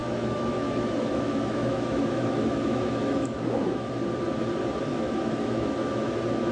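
Vacuum hold-down blower of a Gerber cutting table running steadily, with a steady whine over its rush of air, as it holds the perforated vinyl down. There is a brief click about three seconds in.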